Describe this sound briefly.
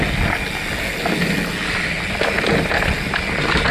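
Mountain bike rolling along a packed-dirt trail: a steady rumble of tyres on dirt and wind on the microphone, with the bike clattering over bumps.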